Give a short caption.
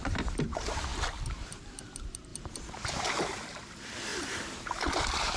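A hooked smallmouth bass splashing and thrashing at the surface beside a kayak as it is brought to a landing net, with scattered clicks and knocks from the rod, reel and net. The splashing comes in two rushes.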